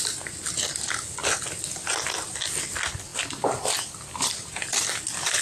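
A run of irregular close crunches and crackles, about two or three a second with no steady rhythm.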